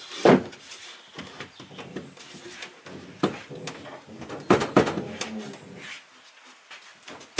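Bed boards being set and pressed into place in the back of a small car: a series of sharp knocks and clunks with softer scraping and handling between them. The loudest knocks come about half a second in, around four and a half seconds in, and near the end.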